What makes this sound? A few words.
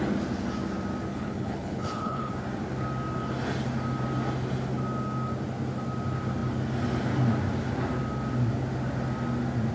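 reversing alarm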